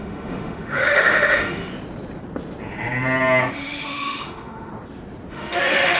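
Sheep bleating three times: a harsh bleat about half a second in, a longer, lower-pitched bleat in the middle, and another harsh bleat near the end.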